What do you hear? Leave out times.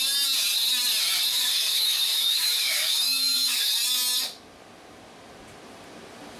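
Milwaukee M12 2522-20 3-inch cordless cutoff saw with a half-worn carborundum abrasive wheel cutting through steel threaded rod.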